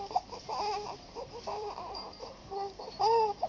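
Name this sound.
baby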